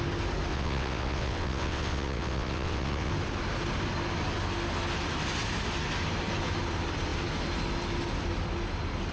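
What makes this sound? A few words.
engine drone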